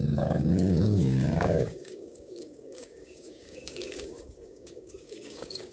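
Pakistani bully dog giving one low growl that lasts about two seconds, followed by a few faint clicks.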